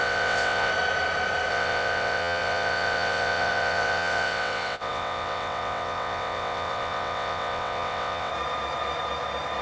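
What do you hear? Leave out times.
EMD diesel-electric locomotives idling.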